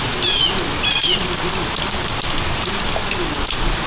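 Steady rain falling, with scattered drips. Birds call through it: two short high chirps in the first second or so, and a few low, wavering calls.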